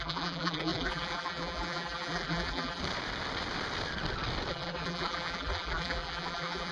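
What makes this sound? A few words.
wind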